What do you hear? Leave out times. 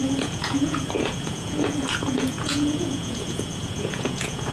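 Close-up mouth sounds of a person eating chicken feet in curry sauce by hand: biting, chewing and sucking at the feet, with scattered sharp wet clicks and smacks.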